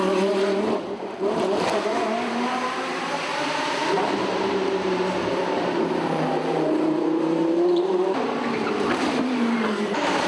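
Several GT race cars passing close by in quick succession, their engine notes rising and falling as the revs change and overlapping one another.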